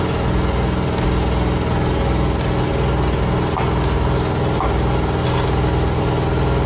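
A steady low hum from a kitchen appliance, with a metal spoon clinking twice against a ceramic bowl about three and a half and four and a half seconds in as cream-cheese filling is scooped out.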